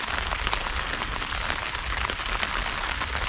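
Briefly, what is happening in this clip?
Rain pattering on a tent's fabric fly, heard from inside the tent as a dense, steady patter of drops.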